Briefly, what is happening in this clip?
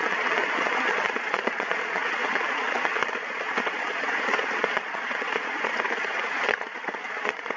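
Heavy rain pouring down steadily, a dense hiss of drops with occasional sharp taps of drops striking close by.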